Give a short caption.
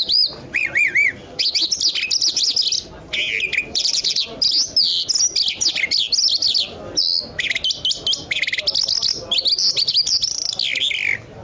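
Caged lark, kept as an 'Irani jal' songbird, singing a long run of rapid chirps, trills and whistled notes, broken by a few short pauses.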